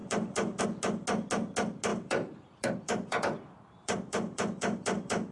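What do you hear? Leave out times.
Slide hammer pulling a dent out of a pickup bed's crumpled taillight corner.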